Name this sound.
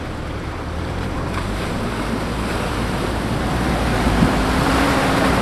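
SUV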